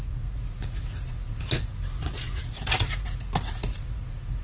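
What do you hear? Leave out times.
1992 Fleer Ultra baseball cards being handled and flipped one at a time, with scattered short snaps and scrapes as the stuck-together cards are pulled apart.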